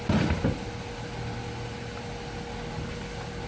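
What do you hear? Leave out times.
A hand tool knocking against the metal engine casing of a scooter.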